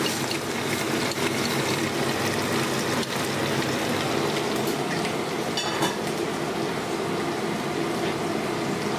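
Beef shanks searing in butter and oil in a stainless steel pot: a steady sizzle and crackle. A brief clink rings out about five and a half seconds in.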